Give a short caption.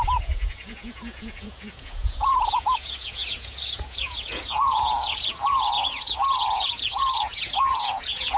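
Birds calling: a steady run of quick, high chirps.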